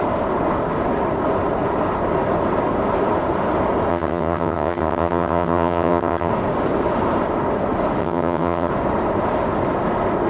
Most, Česká republika - Air system for the new Lake Most
Air system for the new Lake Most
Most, Czech Republic